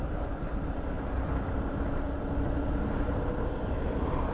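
Yamaha R15 motorcycle's single-cylinder engine running at a steady cruise, under a heavy low wind rumble on the rider's microphone.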